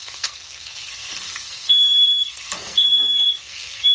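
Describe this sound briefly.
Meat frying in oil in an aluminium pot, with a steady sizzle and a few light knocks of a metal ladle.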